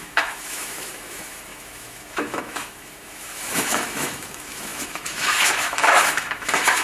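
Handling noises: a paper observation chart rustling and a pen being picked up and moved on a trolley, in irregular bursts, the loudest cluster about five and a half to six and a half seconds in.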